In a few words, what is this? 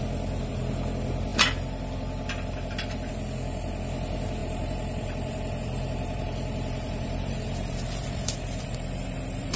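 excavator engine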